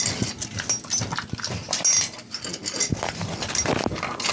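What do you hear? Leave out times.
A pug eating dry kibble very fast from its food bowl: a continuous, irregular run of crunching and clicking as it chews, with kibble and teeth clattering against the bowl.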